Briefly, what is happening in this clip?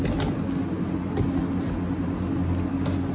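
A steady low mechanical hum, with a few brief rustles and taps as paper pages and a highlighter are handled on a desk.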